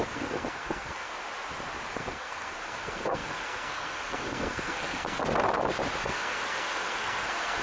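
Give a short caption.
Gusty wind buffeting the microphone.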